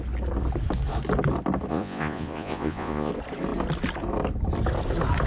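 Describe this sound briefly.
Irregular knocks, clicks and rustling from handling a freshly caught fish on a jet ski, over a low steady rumble.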